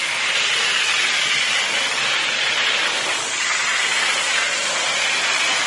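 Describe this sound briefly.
An electric floor-scrubbing machine runs with a steady motor hum.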